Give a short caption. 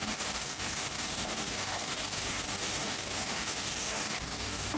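Carrot sticks sizzling in oil in a nonstick frying pan.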